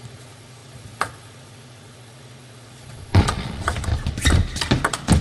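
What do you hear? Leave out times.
Table tennis ball and paddles in play: a few separate clicks of the ball being bounced and served.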